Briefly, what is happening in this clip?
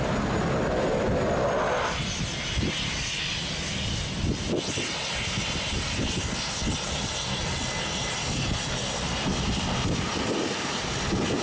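Cessna 208 Grand Caravan floatplane's PT6A turboprop running as the aircraft taxis: a steady high turbine whine with a propeller drone.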